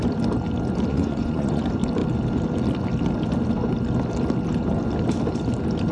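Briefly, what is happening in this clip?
GE dishwasher running: water spraying and splashing inside the tub over a steady pump-motor hum.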